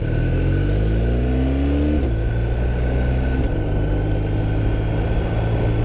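BMW R1250RS's 1254 cc boxer twin pulling away under acceleration: the engine note rises, drops at an upshift about two seconds in, rises again, and settles after another shift about three and a half seconds in.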